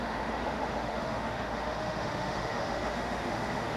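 Heavy diesel engine idling steadily, an even running sound with no revs or changes.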